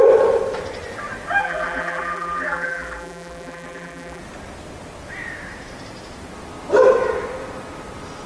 Soundscapes > Nature
Early morning countryside atmosphere.